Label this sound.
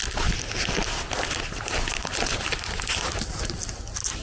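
footsteps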